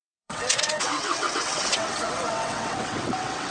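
Silence that breaks off suddenly less than half a second in, then car-park sound of a pickup's engine running, with people's voices and a few sharp clicks.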